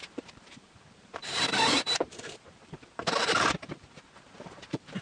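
Two rough rasping strokes against wood, the first about a second long and the second, shorter and louder, about two seconds in, with small clicks and knocks between them.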